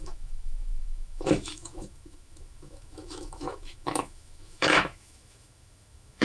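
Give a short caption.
Rusty steel pocket-knife parts being handled and pried apart on a wooden board: scattered clicks, scrapes and light knocks of metal on wood, with two brief silent breaks.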